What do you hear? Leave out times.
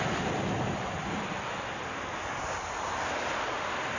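Road traffic noise.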